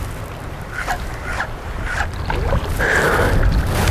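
Shallow water sloshing around a wading angler's legs, with wind rumbling on the microphone. A louder rush of noise comes about three seconds in.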